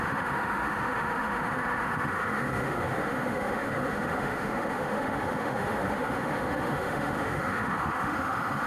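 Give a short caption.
Homemade waste-oil drip burner stove (kalan de mantika) fuelled with used engine oil, burning steadily with a continuous rushing noise.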